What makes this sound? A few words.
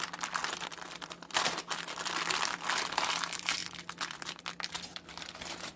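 plastic bag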